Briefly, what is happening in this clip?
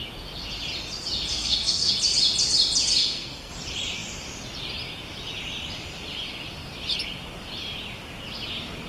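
Dawn chorus of forest songbirds, many songs and trills overlapping steadily.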